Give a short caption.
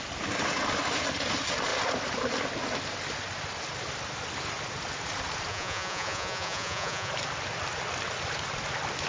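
Shallow floodwater rushing steadily across the ground.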